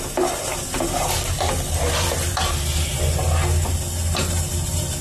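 Ladle stirring thick pumpkin soup in a pot, scraping through it with several sharp knocks against the pot, over a low steady hum.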